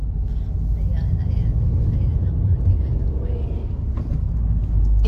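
Steady low rumble of road and engine noise heard from inside a moving car's cabin. A sat-nav voice starts giving a distance and roundabout instruction near the end.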